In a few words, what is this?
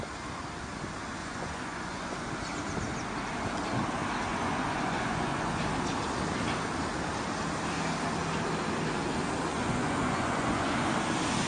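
road traffic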